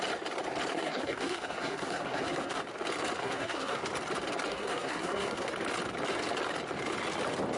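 Pedal go-karts rolling over a gravel road: a steady, dense crunching of tyres on gravel.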